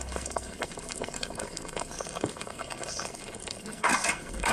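Thick dried-fig jam bubbling and popping at a rolling boil in a large metal pan, with a wooden spoon stirring through it at first. A few louder pops or splutters come a little after three and a half seconds in.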